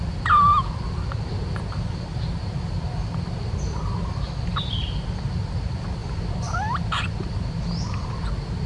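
Infant yellow-cheeked gibbon giving a handful of short, high squeaks while suckling milk from a bottle, the loudest about half a second in; a low steady hum runs underneath.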